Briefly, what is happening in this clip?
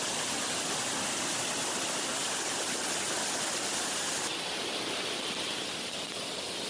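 A waterfall rushing steadily into a lake, heard at close range.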